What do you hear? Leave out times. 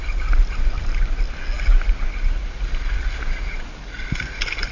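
A hooked bass thrashing and splashing at the water's surface as it is reeled in on a fishing rod, over a steady low rumble.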